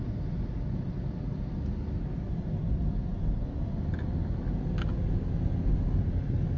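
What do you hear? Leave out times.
Road and engine rumble heard inside the cabin of a Toyota Yaris being driven.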